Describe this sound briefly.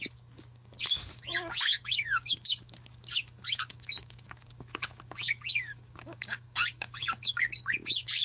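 Budgerigar chattering.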